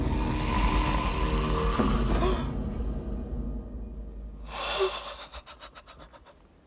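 A loud dramatic score fades off about two and a half seconds in. About four and a half seconds in, a man jolting awake from a nightmare gives one sharp, loud gasp, followed by faint breathing.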